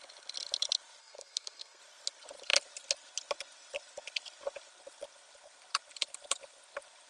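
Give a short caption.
Screws being driven back into a plastic switchboard cover by hand screwdriver: a run of irregular small clicks and ticks.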